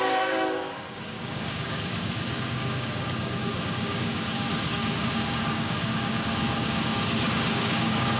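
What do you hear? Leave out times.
Union Pacific GE AC45CCTE locomotive's multi-chime air horn sounding a series of long and short blasts as the train approaches.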